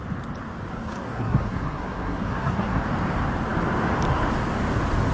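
A car passing on the street, its road noise building gradually to loudest about four and a half seconds in, over a steady low rumble.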